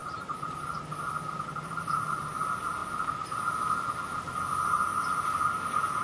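Insects chirring steadily in the trees: a continuous high-pitched trill with a hissy shimmer above it, slowly growing louder.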